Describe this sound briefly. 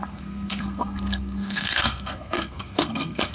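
Close-up eating sounds: fingers squishing rice, kadhi and fried pakoras against a steel plate, mixed with chewing.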